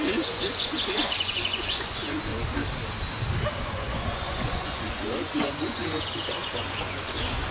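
Insects chirping in the grass: a steady high trill, then a quick run of about eight louder chirps near the end.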